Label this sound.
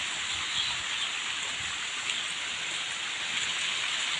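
fountain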